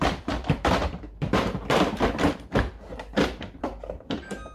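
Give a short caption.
Plastic ice bin from an LG refrigerator's in-door ice maker being handled and knocked about while jammed, frozen-together ice is cleared from it. Rapid, irregular clattering and knocking of plastic and ice.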